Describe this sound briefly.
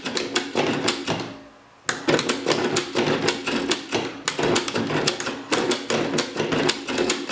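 Arduino-driven useless machine built from old printer parts: toggle switches clicking as they are flipped, and the printer-carriage mechanism whirring and clattering as it flips them back off.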